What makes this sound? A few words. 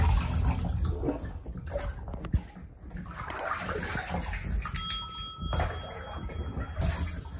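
water splashing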